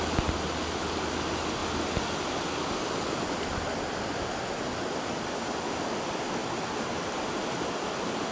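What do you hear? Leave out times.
Steady rushing of a fast, rocky river tumbling through riffles and pocket-water rapids, with a few brief low bumps.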